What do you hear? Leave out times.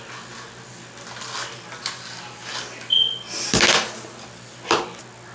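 Soft, repeated strokes of a hairbrush through greased natural hair, over a low steady hum.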